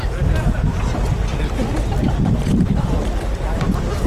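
Outdoor wind noise buffeting the microphone in an uneven low rumble, with indistinct voices of people around and a single sharp click near the end.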